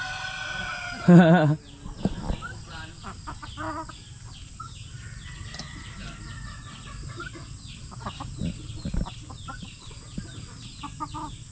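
Chickens clucking in a long run of short, quick notes, with a rooster crowing. A short loud call stands out about a second in.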